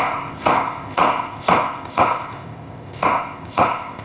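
Chef's knife slicing a halved onion lengthwise on a wooden cutting board, the blade knocking the board about eight times, roughly two a second, with a short pause in the middle.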